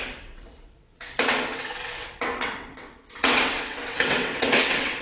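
Coins dropped one at a time through the slot of a plastic toy coin bank, each landing with a sharp clink and a brief rattle inside the hollow box, about one a second, seven in all.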